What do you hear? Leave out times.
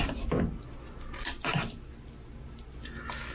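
Wooden chopsticks clinking and scraping against a thin aluminium Korean ramen pot as the noodles are stirred.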